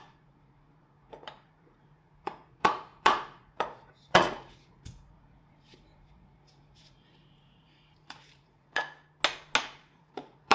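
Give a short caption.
A wooden mallet knocking on the wooden pole lathe and bowl blank, sharp blows in bunches of two to four with pauses between, setting the blank between the lathe's centres.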